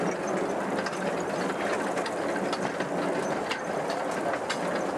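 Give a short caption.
A 15-inch-gauge steam train running, heard from an open carriage: a steady clatter of wheels over the rail joints.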